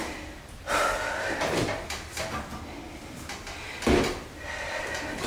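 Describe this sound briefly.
Footfalls during dumbbell step-ups: feet landing on a padded weight bench and the floor.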